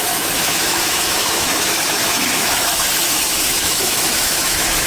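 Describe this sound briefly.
Steady rushing water and boat engine noise.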